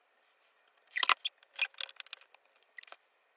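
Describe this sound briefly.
A deck of oracle cards being handled on a wooden table.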